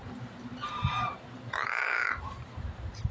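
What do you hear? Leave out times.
Pet crow cawing.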